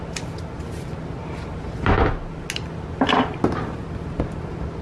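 Hands working a strip of tape onto white cardstock on a wooden tabletop: a few light clicks and ticks, a sharper knock about one and a half seconds in, and a short rustle of tape and paper about a second after.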